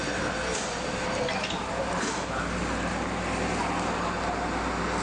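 Hong Kong MLR electric multiple unit motor car running on the line: a steady rumble of nose-suspended traction motors and wheels on rail, with a faint motor whine that fades about one and a half seconds in and a few sharp clicks from the wheels and track.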